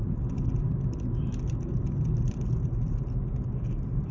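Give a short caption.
Steady engine and tyre rumble of a car driving on an open road, heard inside the cabin, with light rattling ticks throughout.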